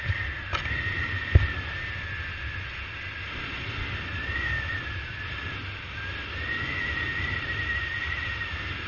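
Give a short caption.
Wind rushing over the helmet camera's microphone during descent under an open parachute canopy: a steady low rumble.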